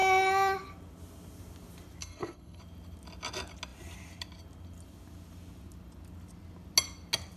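A child sings a held note for about a second, then a steel knife clinks lightly against a ceramic plate a few times while cutting a small cheesecake, with one sharper clink near the end.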